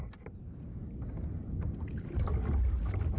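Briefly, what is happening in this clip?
Wind buffeting the microphone over water washing against a kayak hull.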